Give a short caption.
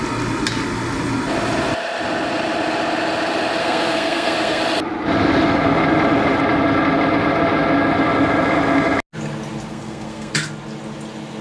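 Water bubbling and sloshing in a large boiling pot as a metal strainer ladle works through it, over a steady mechanical hum. After a sudden cut, a quieter steady hum with a few sharp metal clinks of kitchen utensils.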